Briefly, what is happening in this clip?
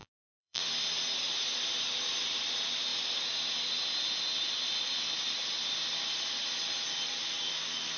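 Electric motor of a LongDe D7-1200 tile cutter running at a steady speed, its diamond blade spinning, with a constant hiss.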